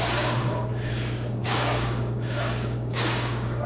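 A man breathing hard and forcefully through squats, a loud rushing breath about every one and a half seconds with quieter breaths between.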